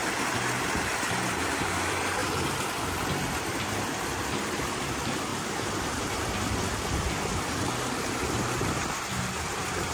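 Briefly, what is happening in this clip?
Steady rush of a small waterfall and creek, with irregular low rumbles of wind buffeting the microphone.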